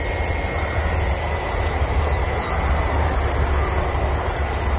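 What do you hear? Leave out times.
Steady, high-pitched insect chirring from the grass, broken by a few brief pauses, over a steady low rumble.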